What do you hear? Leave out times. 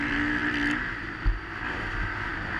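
Motocross bike's engine revving hard and rising and falling in pitch as it is ridden flat out around a dirt track.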